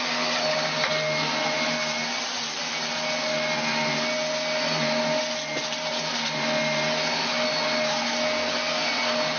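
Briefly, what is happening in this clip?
Dyson DC24 upright vacuum cleaner running steadily with a constant whine, sucking porridge oats up off a carpet.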